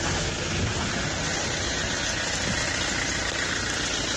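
Jeep driving through a shallow, rocky stream: a steady rush of splashing water over the low rumble of its engine.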